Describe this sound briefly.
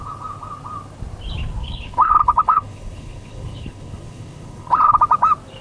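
Zebra dove cooing.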